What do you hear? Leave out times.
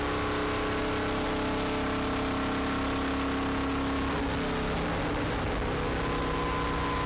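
Stock car's V8 engine running hard at lap speed, heard very loud from inside the cockpit.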